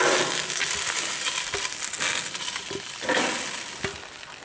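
Oxtail pieces sizzling in a hot roasting pan, seared brown, with metal tongs clinking against the pan and a stainless steel bowl as the pieces are lifted out. The sizzle fades near the end.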